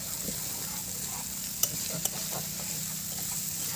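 Sliced potatoes and spice paste frying in oil in a kadai, sizzling steadily while a metal spatula stirs them and scrapes the pan. Two sharp clicks of the spatula against the pan come about two seconds in.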